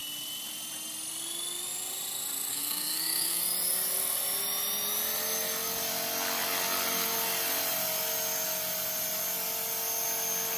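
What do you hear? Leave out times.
Blade 450 electric RC helicopter spooling up.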